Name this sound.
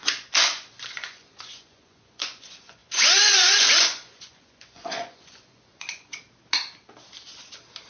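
cordless drill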